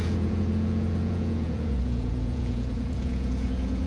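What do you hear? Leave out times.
Scania Citizen bus engine pulling under load.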